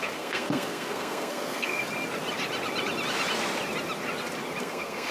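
A chorus of wild birds calling, with many short high calls and brief whistles over a steady outdoor hiss. A sharp click and a short low thud, the loudest sounds, come just under a second in.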